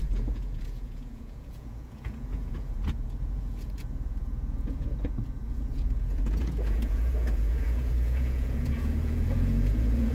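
Jeep Wrangler crawling over rough off-road ground, heard from inside the cab: a steady low engine and drivetrain rumble with scattered knocks and rattles from the body. Over the last few seconds the engine pitch rises and wavers as it pulls under load.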